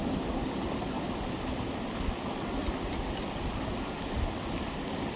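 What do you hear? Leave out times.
Steady rush of flowing creek water.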